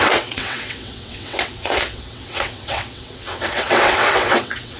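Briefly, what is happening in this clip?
Two-band badger shaving brush working lather onto two days' stubble.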